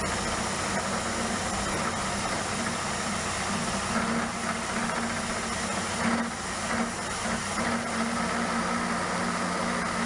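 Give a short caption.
Vertical milling machine running a half-inch end mill through a metal block: a steady spindle whine and cutting noise over the hiss of a mist coolant spray.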